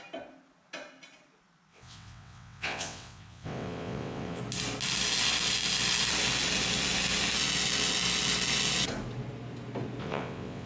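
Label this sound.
power tool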